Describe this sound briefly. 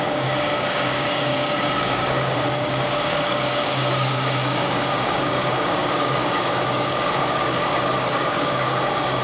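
Double-spindle CNC wood lathe milling two spinning wooden balusters: the router spindles give a steady high whine over the dense noise of the cutters cutting the wood.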